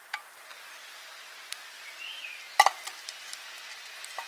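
A steel camping mug set down on a stone wall with a sharp double clink about three seconds in, over a faint steady hiss and a few light ticks.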